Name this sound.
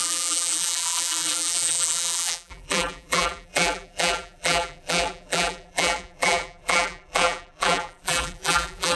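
drill and hammer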